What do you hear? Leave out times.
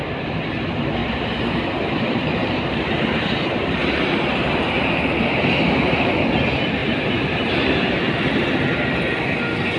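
A vehicle engine running steadily under a wash of road and wind noise.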